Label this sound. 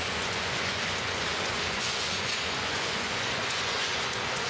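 electrical discharge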